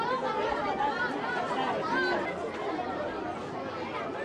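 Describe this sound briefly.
Many voices talking at once: crowd chatter.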